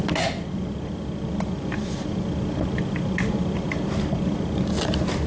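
Handling noise: scattered clicks and light knocks as a cardboard toy box is held and shifted in hand, over a faint steady hum. The loudest clicks come just under half a second in and again near the end.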